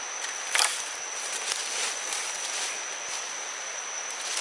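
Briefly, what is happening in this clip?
An insect's steady high-pitched drone over a faint hiss, with a few sharp knocks scattered through.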